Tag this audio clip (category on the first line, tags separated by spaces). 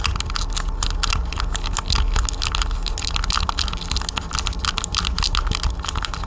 Sound effects > Objects / House appliances
nintendo-ds console play fidget Blue-Snowball Blue-brand foley